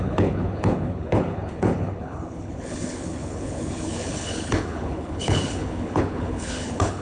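Butcher's cleaver chopping through meat and bone onto a wooden block: five strikes about half a second apart, then a few more, spaced further apart, with a steady hiss behind them partway through.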